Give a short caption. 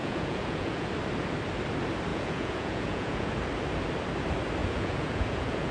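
River water spilling over a long, low weir: a steady, even noise that does not change.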